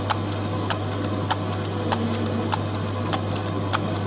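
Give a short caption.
Rotary suppository machine running.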